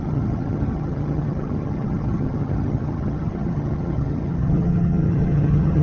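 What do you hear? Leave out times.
Car driving along with steady road and engine noise.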